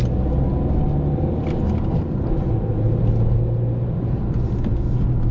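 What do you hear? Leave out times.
A 2008 Volvo S40's 1.6-litre four-cylinder turbodiesel is driving, heard from inside the car over steady road rumble.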